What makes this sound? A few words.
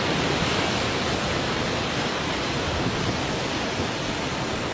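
surf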